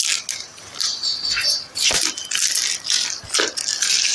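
Clear plastic shrink-wrap being torn and peeled off a smartphone box, a run of crinkling, tearing rustles with a couple of sharper snaps.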